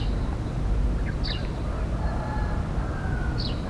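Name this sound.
bird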